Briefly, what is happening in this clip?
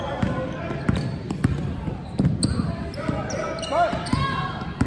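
Spectators talking and calling out over a youth basketball game in a gym, with the ball bouncing on the hardwood court.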